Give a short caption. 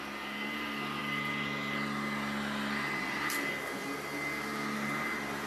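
Sanitaire SC899 direct-air commercial upright vacuum running over carpet with a steady high whine, its motor note shifting in pitch a few times as it is pushed along.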